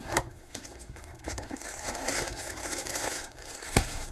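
Cardboard toy box being opened and a plastic bag of building blocks pulled out, crinkling and rustling, with a few sharp knocks; the loudest knock comes about four seconds in.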